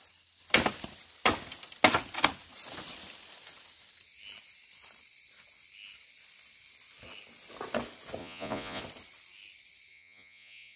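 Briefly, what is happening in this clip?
Machete blows chopping green bamboo.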